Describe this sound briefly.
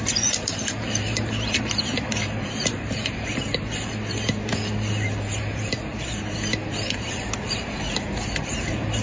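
Small electric ball pump running steadily with a low hum and scattered clicks, its needle in a deflated dog-toy soccer ball to inflate it.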